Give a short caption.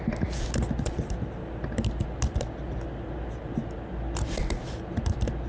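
Irregular clicks and taps of a computer keyboard and mouse, coming in small clusters, over a steady low hum.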